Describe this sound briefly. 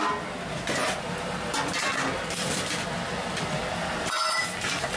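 Stainless steel pots and lids clanking and clinking as they are lifted and set down: a handful of separate metallic knocks.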